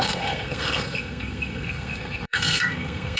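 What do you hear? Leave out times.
Metal cleaver clattering and scraping against a wooden chopping block and the chopped chillies, with a few sharp knocks.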